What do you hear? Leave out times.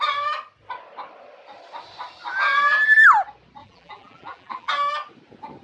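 Black-naped oriole (kepodang) calling.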